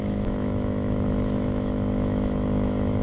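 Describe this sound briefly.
Honda Grom's 125cc single-cylinder engine running hard at high revs under the rider.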